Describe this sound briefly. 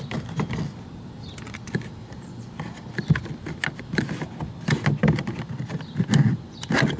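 Plastic interior trim of a car's rear door panel being pried and handled.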